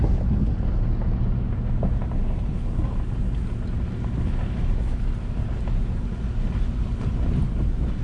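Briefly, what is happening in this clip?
A motor running steadily under heavy wind buffeting the microphone, a low rumble with a rough rushing noise over it.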